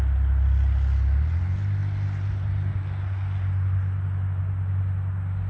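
A low, steady engine hum from a vehicle, its pitch stepping up about a second in.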